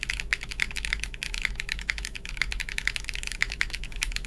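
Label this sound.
mechanical keyboard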